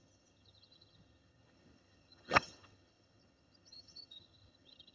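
A 7-iron striking a golf ball cleanly off the tee: one sharp crack about two and a half seconds in, with a brief swish of the swing just before it.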